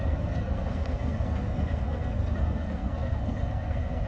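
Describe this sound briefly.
British Rail 'Peak' diesel-electric locomotive running its engine as it moves away along the track, slowly growing quieter.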